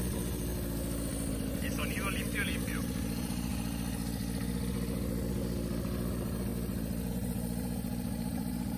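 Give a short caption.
A 1977 Honda CB400 Four's air-cooled inline-four engine idling steadily, started warm without the choke.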